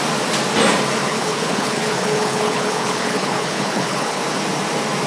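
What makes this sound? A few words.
furnace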